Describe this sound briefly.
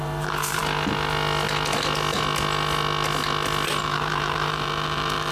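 Steady electrical hum of several pitches held together, with scattered small clicks and taps as a glue bottle and applicator are handled over the speaker on the workbench.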